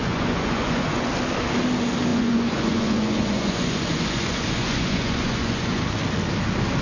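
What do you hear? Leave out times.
Road traffic noise.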